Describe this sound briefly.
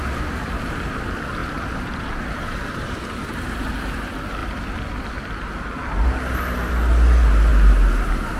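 City street ambience: steady traffic noise.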